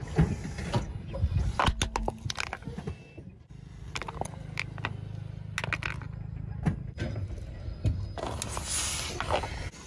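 Car tyre rolling slowly over small objects on asphalt, crushing them with sharp cracks and snaps, loudest in a quick cluster about one and a half seconds in. A low steady hum runs through the middle, and a burst of crackling comes near the end.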